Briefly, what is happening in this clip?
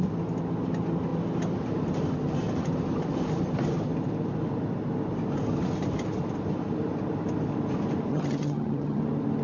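A mid-size city bus's diesel engine and drivetrain heard from inside the cabin while driving, the engine note shifting as it pulls and changes gear.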